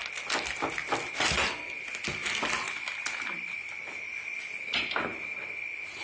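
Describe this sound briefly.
A new gas stove being unpacked: its plastic wrap rustles while its metal parts clink and knock against each other.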